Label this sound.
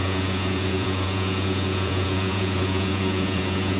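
machine hum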